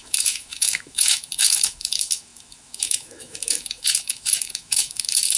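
Light, irregular metallic clicks and scrapes of a small hand tool working inside a Ruko rim cylinder lock as it is taken apart.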